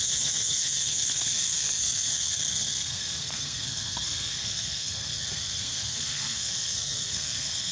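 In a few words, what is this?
insect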